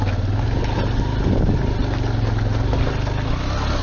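Honda Livo's 110 cc single-cylinder engine running steadily as the motorcycle is ridden over a stony off-road track, with a brief swell about one and a half seconds in.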